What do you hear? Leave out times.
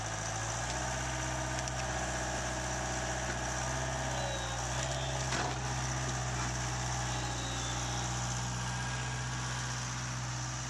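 Small ride-on loader tractor's engine running steadily as the machine drives and works its grapple, its note shifting a couple of times.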